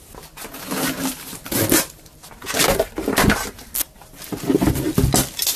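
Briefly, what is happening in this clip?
A large cardboard box being unpacked by hand: cardboard flaps and plastic wrap rustling, scraping and tearing, with several sharp clicks and knocks at irregular moments.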